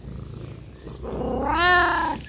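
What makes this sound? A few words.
cat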